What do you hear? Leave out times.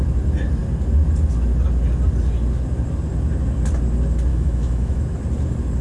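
Interior running noise of a Tokaido Shinkansen car as the train rolls slowly alongside a station platform and draws to a stop: a steady low rumble with scattered small clicks and knocks.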